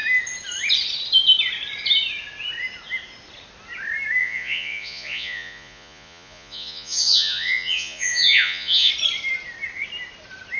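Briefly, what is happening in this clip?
Birds singing and chirping.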